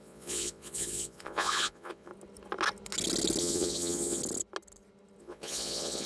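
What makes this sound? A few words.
file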